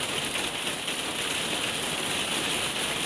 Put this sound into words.
Soundscapes > Nature
rain on plastic roof
Sounds of the rain hitting the plastic roof in my garden.